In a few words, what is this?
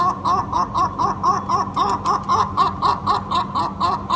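gull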